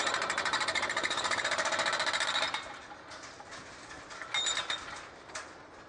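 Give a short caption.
Hydraulic breaker on a remote-controlled demolition machine hammering concrete in rapid strokes. It works in long runs that stop and restart a few times, with several louder single knocks.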